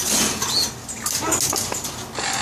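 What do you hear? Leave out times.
A cockatoo's beak biting and gnawing into raw pumpkin flesh.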